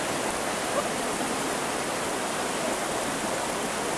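Whitewater of a river rapid rushing steadily over rocks.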